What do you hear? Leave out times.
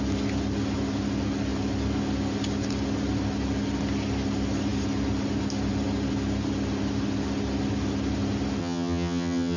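A steady low machine hum, with a few light sharp clicks from small plastic and paper packaging being handled.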